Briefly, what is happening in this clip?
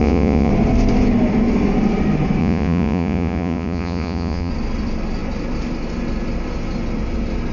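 Scania K320UA bus's 9-litre five-cylinder diesel engine pulling away through several gear changes.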